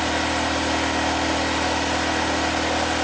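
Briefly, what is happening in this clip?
Portable gasoline generator's engine running steadily at a constant speed.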